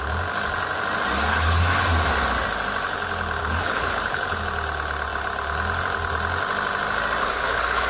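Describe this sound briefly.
Chrysler PT Cruiser GT's 2.4-litre turbocharged 16-valve four-cylinder running with a diesel-like clatter. The owner had taken the noise for lifter tick, and cleaning and refitting the lifters, rockers and cam caps has not cured it.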